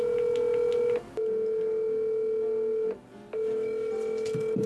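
Ringback tone from a smartphone on speaker: one steady tone in stretches of about two seconds with short breaks, the sign that the called phone is ringing and has not been answered. A sharp knock near the end.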